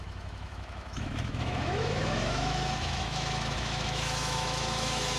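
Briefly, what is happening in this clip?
Lucas Mill 618 swing-blade sawmill's gas engine running.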